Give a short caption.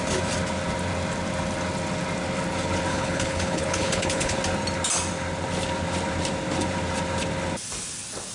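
Garlic sizzling in butter and olive oil in a pan, with scattered short clicks.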